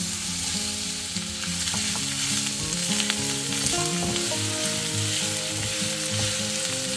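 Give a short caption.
Chopped onion sizzling in vegetable oil in a frying pan.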